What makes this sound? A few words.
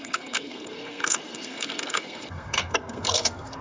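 bolts and tools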